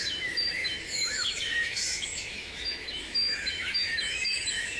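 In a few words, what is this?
birds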